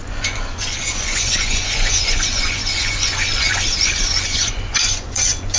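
Metal spoon stirring a thin liquid salad dressing in a bowl: a hissing scrape for a few seconds, then several sharp clinks of the spoon against the bowl near the end.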